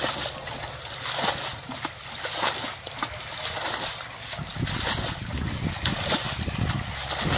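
Water splashing and sloshing in a shallow stream, with many small knocks and a low rumble that is heaviest past the middle.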